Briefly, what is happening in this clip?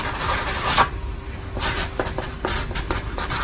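Felt-tip marker scratching across stiff drawing card in quick scribbled strokes.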